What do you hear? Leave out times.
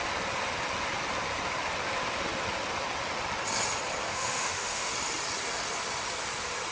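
Horizontal band sawmill running with its blade cutting lengthwise through a large log: a steady mechanical rasp and hum with a faint steady tone.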